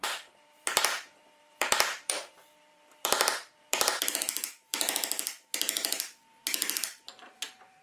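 Hammer and chisel cutting shallow hinge recesses into a plywood table: about ten short bursts of rapid tapping and scraping, with quiet gaps between them.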